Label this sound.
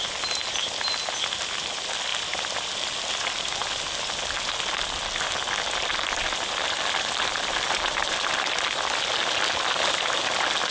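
frying food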